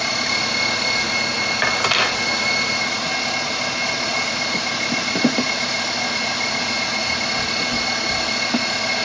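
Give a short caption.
KitchenAid Professional HD stand mixer driving the pasta press attachment.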